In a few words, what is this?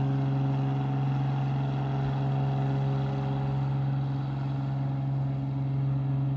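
engine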